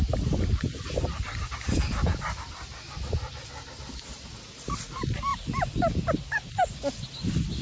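Three-week-old Labrador puppies whimpering and squeaking, a quick run of short high-pitched calls about halfway through, over a low rumble.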